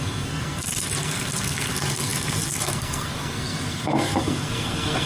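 Water poured into a pan of bitter gourd curry, splashing for about two seconds. Then come two sharp knocks near the end, the first the loudest sound.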